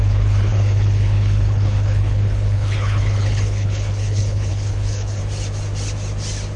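Narrowboat engine running with a steady low hum, fading gradually as the boat moves away. About two and a half seconds in, a scratchy rubbing sound comes in strokes for several seconds.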